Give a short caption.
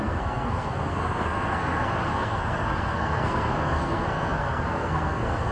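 Steady outdoor traffic noise, a continuous even rumble with no single vehicle standing out.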